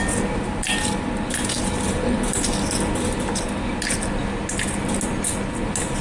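Silicone spatula stirring dried red chilli pieces through a thick sauce in a glass bowl: faint wet squishing with light, irregular clicks.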